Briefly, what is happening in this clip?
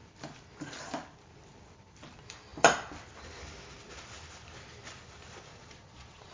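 Hands mixing shredded cabbage and mayonnaise in a stainless steel bowl: soft, wet rustling and squelching.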